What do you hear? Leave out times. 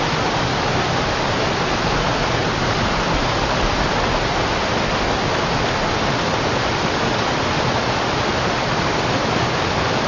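Small creek cascading over rocks: a steady, even rush of falling water.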